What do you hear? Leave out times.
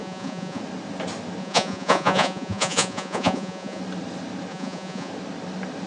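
Handling noises from steel snake tongs and a hook on a cloth snake bag.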